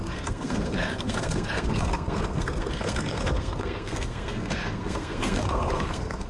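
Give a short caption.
Mountain bike ridden over rough ground: a steady rumble of tyres and frame, with frequent rattling clicks and knocks from the bike.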